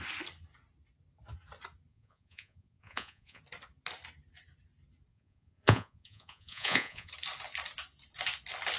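Foil trading-card pack being handled: scattered light clicks and rustles, a single sharp tap about two-thirds in, then the foil wrapper crinkling and tearing as the pack is ripped open near the end.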